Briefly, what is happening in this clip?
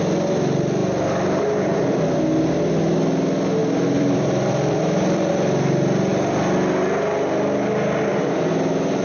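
A 2015 Ram 1500's 5.7L Hemi V8, fitted with JBA long-tube headers and a mid-pipe, running on a chassis dyno. The exhaust note is loud and steady throughout.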